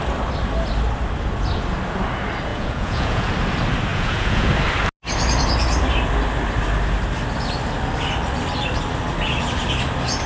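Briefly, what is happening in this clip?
Small birds chirping repeatedly over a steady low background noise.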